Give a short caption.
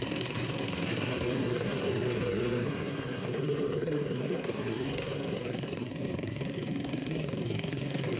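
Small Briggs & Stratton engine on a home-built motorized wagon running steadily as the wagon is ridden.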